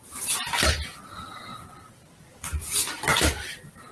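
Oracle cards being handled and swapped in the hand: brief papery swishes and taps of card stock sliding against card, about half a second in and again near three seconds.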